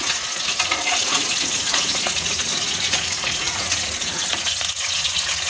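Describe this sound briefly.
Eggs frying in hot oil in a pan, a steady sizzle, with a metal spatula scraping and tapping against the pan again and again.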